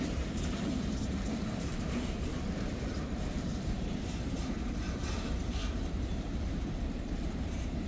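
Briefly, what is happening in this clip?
Freight cars of a mixed manifest train rolling past: a steady low rumble of steel wheels on rail, with clicks and clacks as the wheels cross rail joints.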